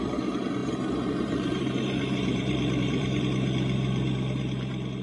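RC hydraulic excavator, a scale Cat model, running with a steady hum as it moves its boom and arm. The hum fades out near the end.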